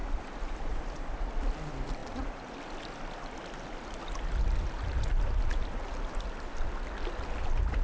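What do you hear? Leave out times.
River water trickling and gurgling, with a few faint knocks.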